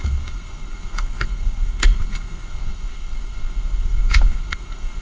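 Footsteps on gravel, with scattered small crunches and ticks over a steady low rumble. Two sharp cracks stand out, one about two seconds in and a louder one near the end.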